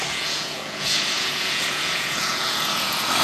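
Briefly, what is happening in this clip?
Radio-controlled scale model propeller plane on its landing approach, its engine and propeller droning.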